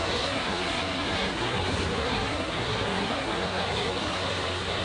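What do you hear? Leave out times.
Rough Atlantic waves washing among coastal rocks.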